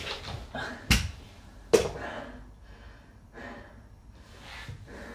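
Two sharp knocks about a second apart, the second ringing briefly: a metal crutch clattering onto a wooden floor, among a man's breathy vocal noises.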